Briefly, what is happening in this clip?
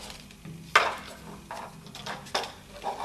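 Plywood parts of a wooden mechanical tractor model clicking and knocking as it is handled and set down on a table.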